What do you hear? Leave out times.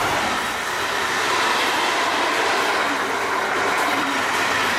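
Electric locomotive hauling a container freight train, approaching and passing close by at speed.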